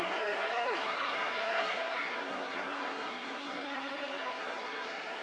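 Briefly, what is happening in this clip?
CB radio receiving long-distance skip.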